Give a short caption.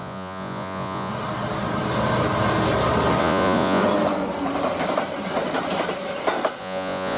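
Three Class 66 diesel-electric locomotives run past at speed, coupled together as a light-engine move.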